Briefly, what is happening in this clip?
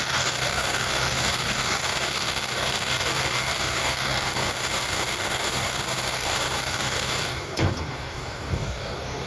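2010 VW GTI Mk6's 2.0-litre turbocharged four-cylinder (CCTA) engine idling steadily.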